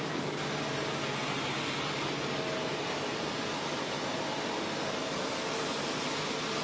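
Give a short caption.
PP/PE plastic film washing and recycling line running, with paddles churning shredded film flakes through the floating washing tank: a loud, steady machine noise with a constant low hum.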